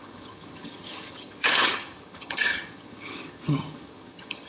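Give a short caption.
Fork and spoon scraping and clinking against a plate.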